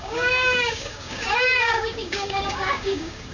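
A cat meowing twice, each meow rising then falling in pitch.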